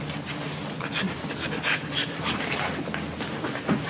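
Puppies wrestling on a fabric sheet: faint scuffling and rustling of paws and bodies on cloth, with a few small puppy sounds.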